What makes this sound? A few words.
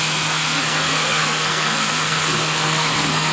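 power tool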